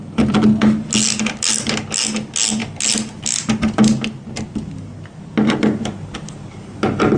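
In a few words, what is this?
screwdriver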